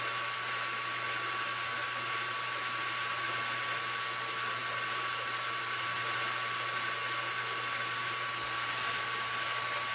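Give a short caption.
Metal lathe running steadily while a cutting tool takes a cut in an aluminum spacer.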